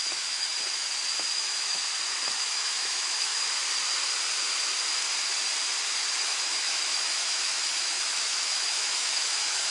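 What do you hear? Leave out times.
Steady rushing of a waterfall's cascading water.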